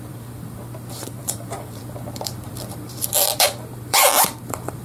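Clear plastic packaging crinkling as a device is handled out of its bag, in two short loud rustles a little past the middle, with a few light clicks and taps before them.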